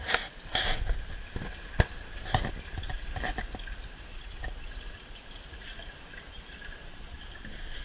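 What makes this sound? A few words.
water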